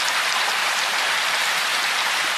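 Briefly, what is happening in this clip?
Steady rain falling, an even patter of many drops that never lets up or changes.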